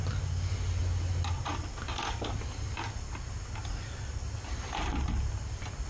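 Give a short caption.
Honeycomb grille mesh and a plastic grille insert being handled and fitted together.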